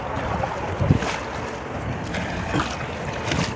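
Feet wading through shallow river water, with the water sloshing and a few irregular splashes as legs push through it.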